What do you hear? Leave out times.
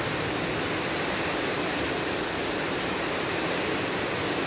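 Heavy rain pouring steadily onto a paved street, a dense, even hiss that holds at the same level throughout, with no thunder claps.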